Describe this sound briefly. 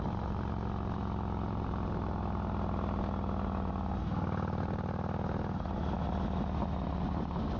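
Motorcycle engine running while riding, its pitch drifting gently up and down with the throttle.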